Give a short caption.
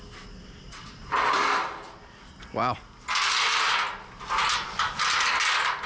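Rope being hauled up hand over hand: a series of rough swishing and rubbing bursts.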